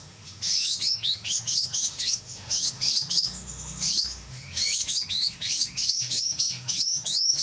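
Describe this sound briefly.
Grey-headed babbler held in the hand, calling in rapid, loud, sharp chirps, each a quick downward sweep.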